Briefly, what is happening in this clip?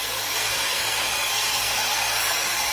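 Electric hair clipper running steadily while cutting hair, a motor whine whose pitch drifts slightly.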